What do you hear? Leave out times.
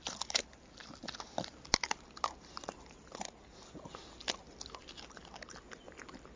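Shiba Inu crunching and chewing boiled chicken carcass bones left from making stock.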